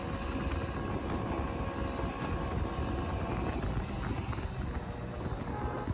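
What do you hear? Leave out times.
Motorcycle riding at speed: steady wind buffeting the handlebar-mounted microphone over the engine's running hum and road noise.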